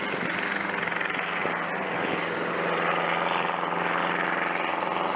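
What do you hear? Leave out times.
Schweizer 300 light helicopter's four-cylinder Lycoming piston engine and rotor running at flight power with a steady drone.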